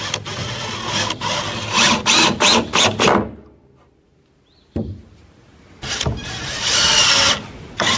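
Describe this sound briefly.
Cordless drill run in several bursts, drilling into wooden boards.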